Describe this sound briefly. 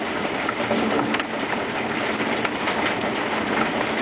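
Heavy hailstorm with rain: hailstones striking the ground and nearby surfaces in a loud, dense clatter with many sharp individual hits.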